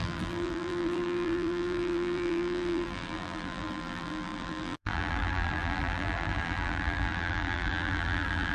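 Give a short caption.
Steady machine hum with a few light clicks from barbell-shaft straightening presses at work.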